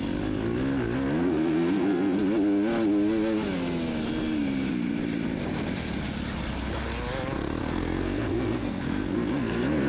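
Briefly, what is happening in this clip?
Motocross bike engine heard from a camera on the bike, revving up and down over and over as the rider accelerates, shifts gear and backs off the throttle.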